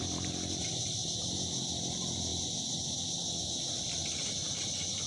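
Insects chirring steadily in grass, a constant high-pitched drone with no breaks.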